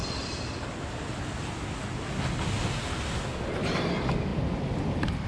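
Wind rumbling on the microphone over steady surf, with a few short scuffs of feet on rock in the second half as someone climbs a rocky sea cliff.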